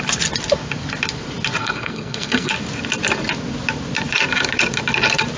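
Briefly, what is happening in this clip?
Small metal fasteners and the plastic housing of a pressure cooker being handled: scattered light clicks, clinks and taps.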